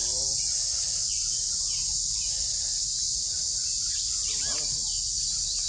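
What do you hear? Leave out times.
A steady, high-pitched chorus of insects keeps up without a break.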